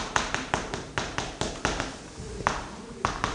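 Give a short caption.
Chalk tapping and scratching on a chalkboard as a line of text is written.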